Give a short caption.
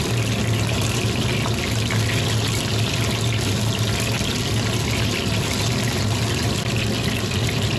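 Battered chicken pieces sizzling as they fry in hot oil in a non-stick wok.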